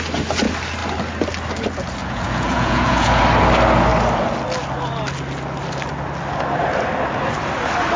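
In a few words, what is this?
car engine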